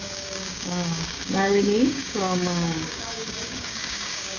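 Skinless chicken legs sizzling steadily as they fry without oil in a stainless steel electric skillet, with a silicone spatula moving the pieces near the end. A voice is heard briefly in the middle.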